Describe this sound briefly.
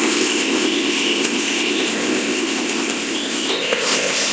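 Mutton and potato curry sizzling in a covered iron karahi as it braises dry in its oil.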